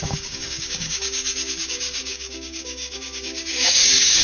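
Rapid, even scraping at about ten strokes a second. About four seconds in, a loud steady sizzle starts: batata vadas deep-frying in hot oil.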